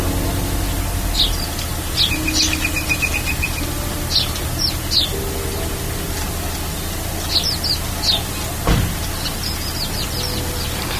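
Outdoor ambience: small birds chirping in short scattered bursts, with a brief trill, over a steady low rumble. A single thump comes about nine seconds in.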